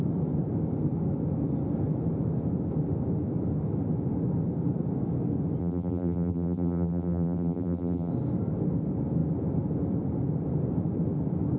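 Steady cabin drone of an Airbus A321 in flight, heard inside the cabin over the wing: engine noise and rushing airflow, low and even.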